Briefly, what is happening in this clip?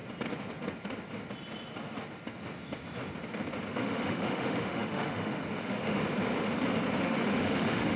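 A massed firecracker barrage from a Kerala temple fireworks display (vedikkettu).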